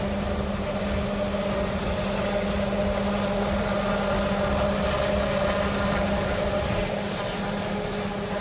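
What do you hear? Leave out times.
Sikorsky-Boeing Defiant compound helicopter in flight, its coaxial rotors, pusher propeller and engines making a steady drone with a constant hum under the noise.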